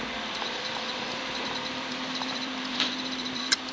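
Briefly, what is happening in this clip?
A loud, steady mechanical whir with a constant low hum, like a fan or small motor running, broken by a few brief clicks.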